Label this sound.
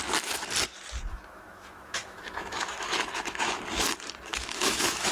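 plastic packing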